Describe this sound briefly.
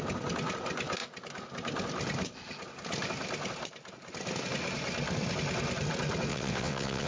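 Vintage Harley-Davidson Panhead V-twin engine running steadily at idle.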